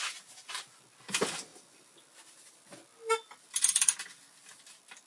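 Ratchet wrench working the drain plug on an 02M gearbox casing: a few metallic knocks and clicks of the socket, a short squeak about three and a half seconds in, then a brief run of ratchet clicking.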